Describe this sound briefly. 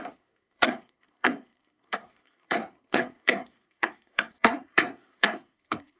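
Small hatchet chopping a beech-wood rake tooth on a wooden workbench, shaving it to a point.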